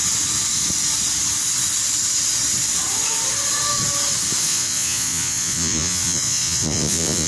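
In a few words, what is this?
wind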